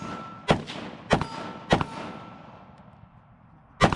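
Four single gunshots about two-thirds of a second apart, each echoing, with a thin ringing tone hanging on after two of them. Near the end a fast burst of rapid fire begins.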